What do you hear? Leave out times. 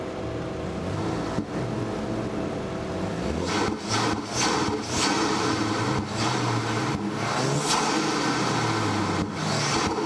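Onboard sound of a vehicle's engine under hard acceleration over a steady rush of wind and road noise.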